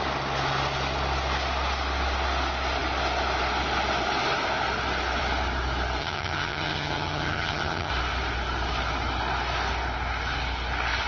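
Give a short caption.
Four turboprop engines of a Lockheed P-3 Orion running loud and steady.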